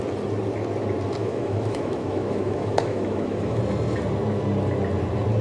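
Steady rumble and low hum of a working food stall, with plastic bags being handled and one sharp click about three seconds in.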